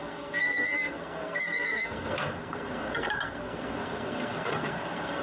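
Microwave oven's end-of-cycle beeper sounding three times about a second apart, each a high beep of about half a second: the heating cycle has finished. Then comes a sharp click as the door opens, light clinks as a glass bowl is lifted out, and a knock as it is set down.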